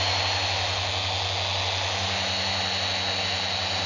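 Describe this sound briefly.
Several electric car-paint polishers (dual-action and rotary machine buffers) running together, a steady drone with a high whine over a low hum.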